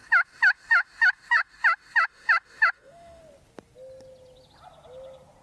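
A turkey call run as a string of about ten loud hen yelps, evenly spaced at about three a second for three seconds, then a faint distant gobble from a Merriam's gobbler answering.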